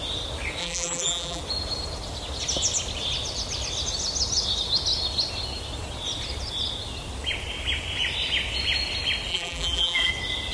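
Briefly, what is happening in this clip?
Many small birds chirping and calling, with rapid trills, over a steady low rumble.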